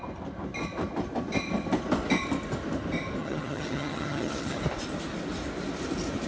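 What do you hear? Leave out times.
Metra bilevel commuter train pulling into the station behind its EMD F40PH diesel locomotive.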